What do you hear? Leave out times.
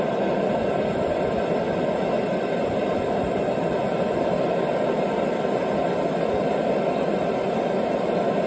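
Propane-fired metal-melting furnace burner running with a steady rushing noise.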